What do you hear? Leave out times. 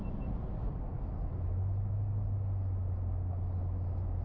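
Steady engine and road noise inside a moving SUV's cabin.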